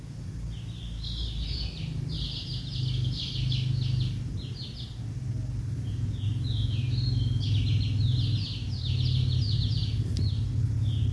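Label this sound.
animal chirps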